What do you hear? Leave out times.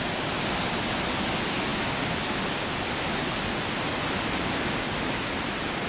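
Waterfall with a drop of about 15 metres pouring into its plunge pool: a loud, steady rush of white water that never lets up.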